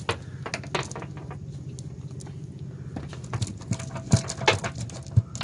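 Scattered light taps and pattering from a fish and net being handled on a wooden boat, over a low steady hum; the sharpest knocks come in the second half.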